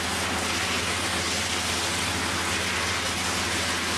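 Food sizzling steadily in hot oil in a pan, a continuous frying hiss that cuts off suddenly at the end.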